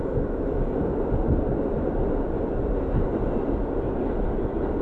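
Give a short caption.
Bombardier-built R62A subway car running noise heard from inside the car: a steady, loud rumble of the moving train as it runs from a station into the tunnel.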